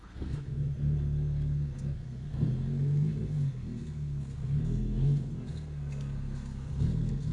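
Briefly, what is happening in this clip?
A few light clicks.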